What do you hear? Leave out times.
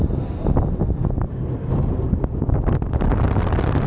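Mack Rides spinning roller coaster car running along steel track.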